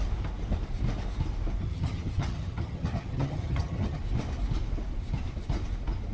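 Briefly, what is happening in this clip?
A long freight train of covered hopper wagons passing close by: a steady low rumble with a continuous clatter of wheels over the rail joints.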